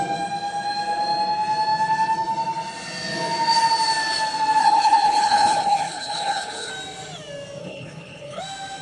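Electric ducted fan of a radio-controlled Su-35 model jet whining in flight, a high steady whine that slowly rises and falls in pitch. About seven and a half seconds in the whine drops sharply and quietens, then climbs back up a second later.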